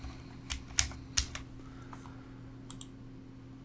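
Computer keyboard keystrokes, a handful of separate, spaced-out taps while a short word is typed, over a faint steady low hum.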